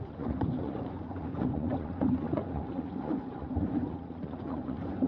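Six-person outrigger canoe under way: paddles dig and splash in an uneven stroke rhythm, about two a second, with water rushing along the hull. A faint steady low hum runs underneath.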